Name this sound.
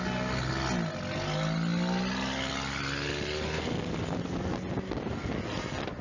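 car engine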